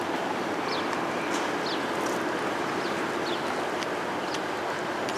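Small birds chirping, short falling chirps repeated every half second or so, over a steady rushing background noise.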